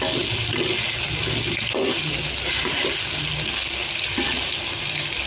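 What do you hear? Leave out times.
Cubes of tempe deep-frying in hot oil in a wok: a steady sizzle with many sharp pops and crackles.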